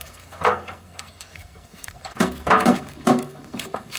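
Knives cutting and shaving the husk off young coconuts. There is a sharp stroke about half a second in, then a quick run of four strokes around two and a half seconds in.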